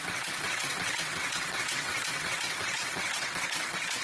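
Carrera Go slot car running continuously around a vertical looping track: its small electric motor whirs steadily, with a sharp click about three times a second as it circles the loop.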